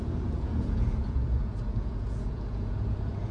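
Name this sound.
car engine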